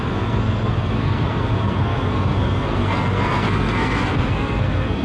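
Fendt 1050 Vario tractor's six-cylinder diesel engine running steadily as the tractor drives along, a continuous low drone. About two and a half seconds in, a brief higher-pitched rushing noise lasts about a second over it.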